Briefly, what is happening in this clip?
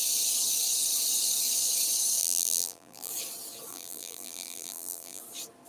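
100-grit abrasive paper held against a spinning wooden workpiece on a wood lathe, sanding it with a steady hissing rasp.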